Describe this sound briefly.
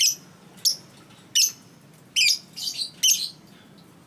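Young Fischer's lovebird calling.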